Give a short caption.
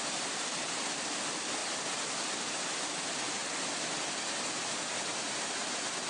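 Small waterfall cascading down a rocky creek over boulders into a pool: a steady, unbroken rush of falling water.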